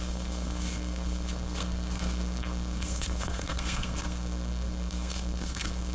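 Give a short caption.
Tarot cards being handled and laid out.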